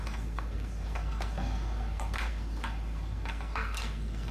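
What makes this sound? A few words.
toy doctor kit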